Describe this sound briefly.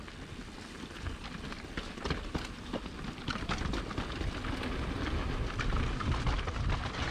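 Mountain bike rolling fast down a loose, rocky trail: tyres crunching over gravel and stones, with many sharp clicks and rattles from the bike, under a heavy wind rumble on the microphone.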